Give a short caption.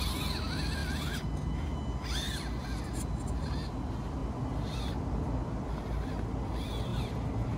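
Axial SCX24 micro RC crawler's small electric motor and gears running as it crawls over dirt and rocks, with scattered small clicks.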